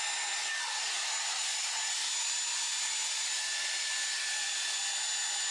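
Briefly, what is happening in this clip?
Hair dryer running steadily, a rush of air with a high, even motor whine, used to blow wet acrylic paint across a canvas.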